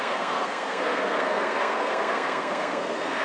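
Airbus A330-300's two GE CF6-80E1A3 turbofans at takeoff thrust during the initial climb: a steady jet roar that fades slowly as the aircraft draws away.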